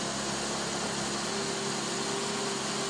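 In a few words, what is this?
car engine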